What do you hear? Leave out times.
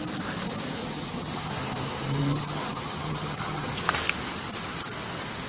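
Steady high-pitched chorus of insects in the grass at dusk.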